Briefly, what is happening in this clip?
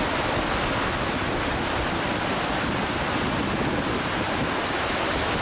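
Creek swollen with muddy floodwater after heavy rain, making a loud, steady rush of water.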